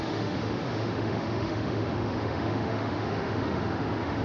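Steady rumble and hiss of a tugboat's diesel engine and the water it pushes aside as it passes close by, with a low hum under it.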